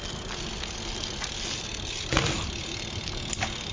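BMX bike rolling on an asphalt street: a steady rumble of tyres on the road, with a few sharp clicks and knocks from the bike, the clearest about two seconds in and again about three and a half seconds in.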